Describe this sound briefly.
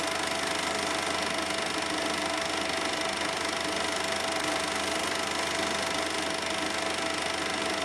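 Cine film projector running: the steady whir and clatter of its motor and film transport.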